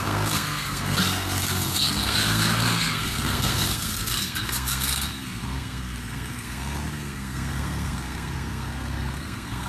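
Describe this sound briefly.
Honda UMK450T brush cutter with its four-stroke GX50 engine running hard while its two-tooth blade cuts tall grass, with many sharp clicks and ticks of stalks and debris striking the blade.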